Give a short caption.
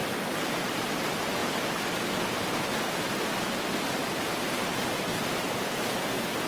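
Whitewater pouring over a river weir, a loud, steady rush, with the Vesdre running high on water released from the dam upstream.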